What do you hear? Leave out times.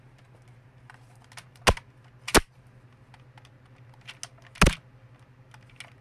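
Handling noise.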